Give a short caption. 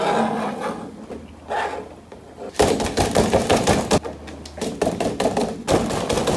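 Crumpled paper pressed and rubbed over a wet spray-painted surface in three scratchy stretches.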